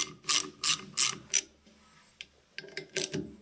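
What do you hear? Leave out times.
Ratchet wrench clicking in quick runs of strokes with short pauses between, as the bolts are tightened to draw the motor pulley into its bushing.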